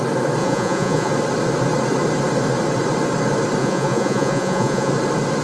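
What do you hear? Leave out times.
Steady white-noise track with most of its weight in the low range, a deep, even rushing sound that does not change at all.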